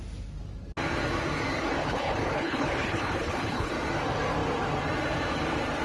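Handheld hair dryer blowing close by: a loud, steady rush of air that cuts in abruptly about half a second in, during a blow-dry with a round brush.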